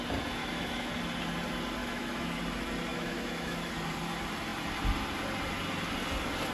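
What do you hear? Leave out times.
iRobot Roomba robot vacuum running on a hardwood floor, its suction motor and brushes giving a steady whir with a faint low hum as it sweeps up confetti.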